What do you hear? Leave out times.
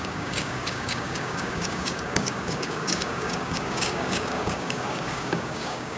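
A knife scraping the skin off a piece of ginger root in quick repeated strokes.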